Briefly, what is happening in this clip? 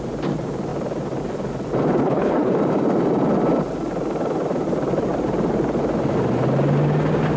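Helicopter engine and rotor noise, steady throughout.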